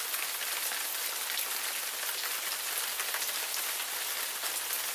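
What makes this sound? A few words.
hiss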